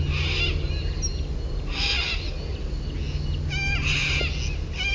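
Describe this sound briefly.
Birds calling and chirping from the bush around a creek, many short calls and trills overlapping through the whole stretch, over a steady low rumble.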